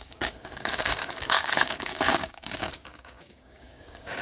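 Foil wrapper of a baseball card pack crinkling and tearing as it is ripped open: a dense run of crackles lasting about three seconds, then quieter rustling.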